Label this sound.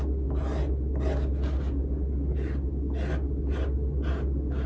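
marker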